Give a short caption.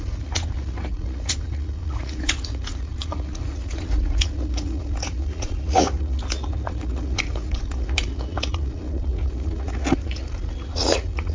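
Close-miked eating sounds: chewing and biting with many small wet mouth clicks, over a steady low hum.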